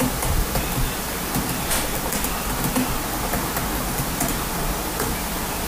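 Typing on a computer keyboard: irregular keystroke clicks as a name is entered into a web form.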